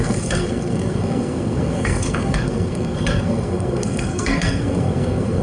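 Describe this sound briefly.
Slotted spatula stirring and scraping food in a metal pan over a gas flame, a run of short scrapes over a steady frying sizzle.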